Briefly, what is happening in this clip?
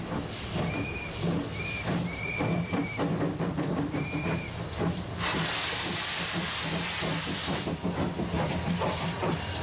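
Steam locomotives 38 1301 and 01 533 pulling a special train away.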